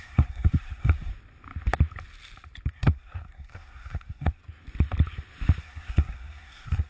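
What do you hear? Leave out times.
Snowboard riding through deep powder: the board hisses through the snow.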